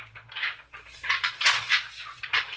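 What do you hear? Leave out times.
Sheets of lined paper being handled, rustling and sliding over a plastic folder in several short bursts as one page is taken away and another put down.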